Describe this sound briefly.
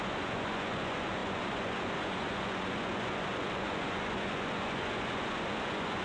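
E-flite Leader RC model plane's motor and propeller with rushing airflow, heard from a camera mounted on the plane: a loud, unchanging noise with a constant hum under it.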